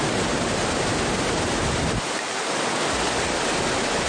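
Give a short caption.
Waterfall pouring onto rocks: a loud, steady rush of falling water.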